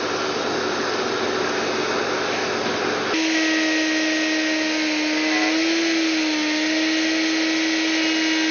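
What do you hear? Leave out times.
Electric plunge router running steadily, cutting a guitar body and its MDF template, with a dust-extraction vacuum running on the hose.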